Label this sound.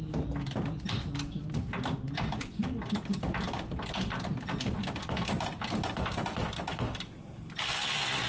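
power tool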